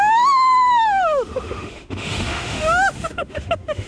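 A rider's long, loud whoop of excitement as the slide begins, its pitch rising and then falling, followed about three seconds in by a quick string of short, high shouts.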